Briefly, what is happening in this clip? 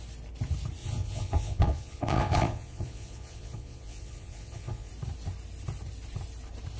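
A paper towel rubs oil over the plates of a sandwich press with a soft, steady scrubbing.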